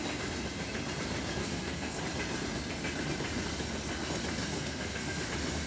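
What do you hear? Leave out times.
Train of empty freight gondola cars rolling past at speed, its wheels running steadily and loudly on the rails.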